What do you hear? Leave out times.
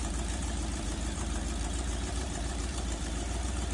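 Old International Harvester grain truck engine idling steadily just after being started.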